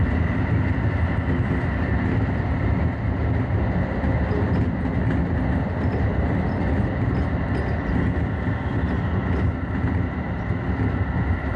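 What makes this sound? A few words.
train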